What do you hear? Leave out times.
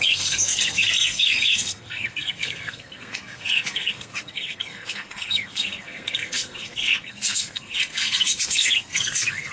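A flock of budgerigars chattering and chirping without a break, many short rapid calls overlapping.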